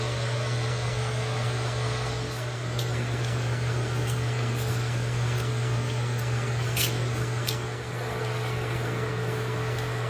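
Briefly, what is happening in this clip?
A steady low hum with a fainter, higher steady tone above it and a light hiss.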